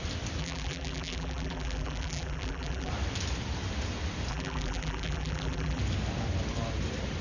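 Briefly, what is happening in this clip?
Steady heavy rain falling on a station platform, with scattered drops ticking close to the microphone over a low rumble.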